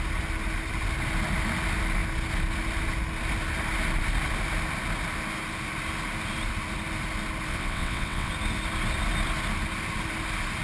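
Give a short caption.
Jet ski engine running steadily while the craft is under way, with water rushing and spraying past the hull.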